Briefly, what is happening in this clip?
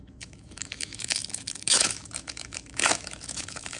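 Foil wrapper of a 1994 Upper Deck trading-card pack being torn open and crinkled.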